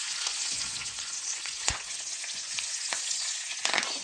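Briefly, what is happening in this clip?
Curry leaves and cumin seeds sizzling in hot oil in a nonstick pan, a tempering for chutney.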